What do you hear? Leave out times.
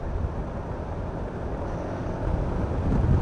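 Honda Forza 350 scooter riding at road speed.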